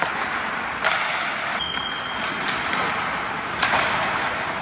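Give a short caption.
Ice hockey skates scraping and carving across rink ice.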